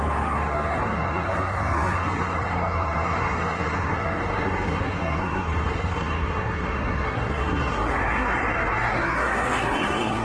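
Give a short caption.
Road traffic.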